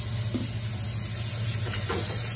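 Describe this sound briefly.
Ginger, garlic and sliced red onion sizzling in oil in a metal pot, stirred with a silicone spatula, with a few bouts of scraping against the pot. A steady low hum runs underneath.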